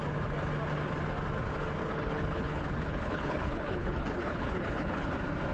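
Heavy truck's diesel engine idling steadily close by: a Volvo FH16 750 with its 16-litre six-cylinder.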